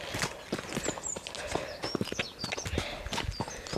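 A pony's hooves and a person's footsteps on a dirt track as the pony is led at a walk, irregular steps several a second.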